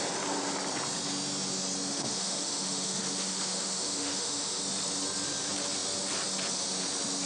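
Steady high-pitched insect drone, with a faint low hum beneath and a few soft clicks.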